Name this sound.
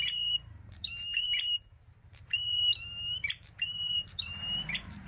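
songbird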